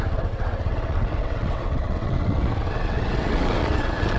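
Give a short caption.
Motorcycle engine running while riding over a rough dirt road, with heavy wind rumble on the microphone.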